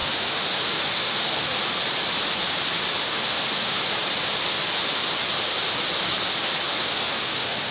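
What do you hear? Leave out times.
Steady rush of water from a mountain waterfall and river, an even hiss with no rhythm, its tone shifting slightly a few times.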